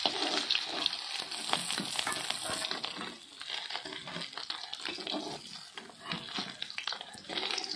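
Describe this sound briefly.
Rohu fish steaks sizzling in hot mustard oil in a kadhai, with a metal spatula scraping and clicking as the pieces are turned and lifted out.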